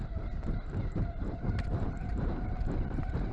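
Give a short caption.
Wind buffeting the microphone of a handlebar-mounted camera on a moving mountain bike, mixed with tyre rumble over a concrete path and small rattles from the bike.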